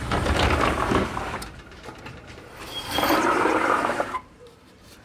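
A click, then two stretches of rushing, scraping noise as wooden louvred window shutters are pushed open by hand.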